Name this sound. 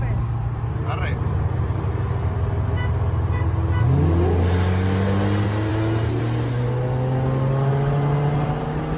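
car engine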